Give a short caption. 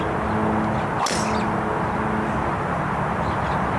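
A driver striking a golf ball off the tee.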